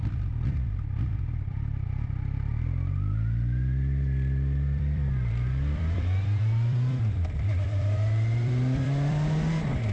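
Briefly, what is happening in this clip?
Kawasaki Versys 1000 GT's inline-four engine heard close to its Akrapovic carbon silencer.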